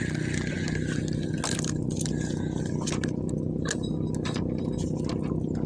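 Ryobi Zeus 3000 spinning reel being cranked to bring a lure back, with a steady low hum underneath and two sharp clicks, about one and a half seconds in and again near the middle.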